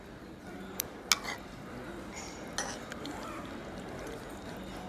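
A metal spoon clinking against a ramen bowl while stirring and lifting noodles: two sharp clinks about a second in, the second the louder, and a softer one near the three-second mark, over steady room noise.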